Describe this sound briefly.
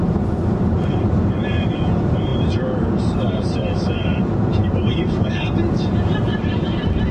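Steady tyre and road noise heard inside a 2011 VW Tiguan's cabin at highway speed, an even low rumble.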